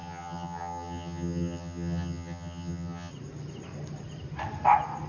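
A dog barking: a short falling yelp just after the start and a louder bark about four and a half seconds in, over a low steady hum.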